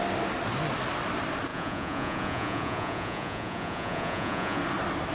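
Steady motor-vehicle noise, an even rushing sound with no clear engine note.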